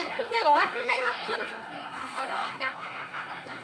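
Several people talking at once: background chatter of voices, clearest in the first second or so, then softer.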